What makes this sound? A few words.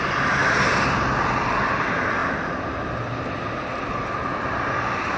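ambient noise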